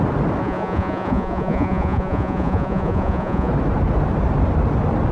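Steady outdoor city background noise: a low, even rumble of distant traffic, with no distinct events.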